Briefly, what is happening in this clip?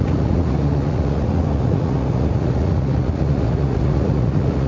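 Cessna Caravan Amphibian's Pratt & Whitney PT6A turboprop engine and propeller droning steadily in flight, heard from inside the cockpit, with a thin high steady whine above the low drone.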